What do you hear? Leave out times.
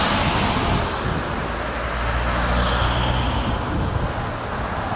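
City street traffic: car engines running and tyres on the road in a steady rumble.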